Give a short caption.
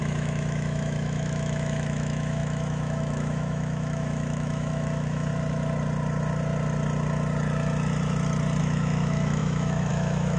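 The RI 740 power weeder's 9 HP single-cylinder, four-stroke, air-cooled petrol engine runs steadily under load while its rotary tines work the soil.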